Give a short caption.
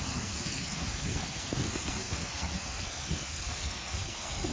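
Heavy tropical downpour, a steady hiss of rain.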